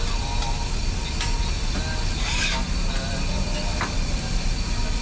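Steady low rumble of a busy stall, with a couple of sharp taps of a metal spatula on a flat-top griddle and a brief hiss near the middle.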